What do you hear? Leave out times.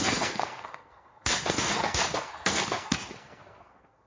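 Several shotguns firing at flying ducks: a rapid volley of about a dozen shots in two bursts.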